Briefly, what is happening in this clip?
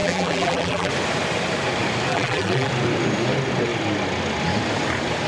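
Off-road buggy's engine running steadily while the buggy is stuck in deep mud and hitched to a tow rope.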